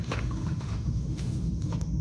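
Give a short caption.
Footsteps and rustling through grass and dry stubble, with a few light clicks of handling over a low rumble of movement and wind on the microphone, and a steady high hiss in the background.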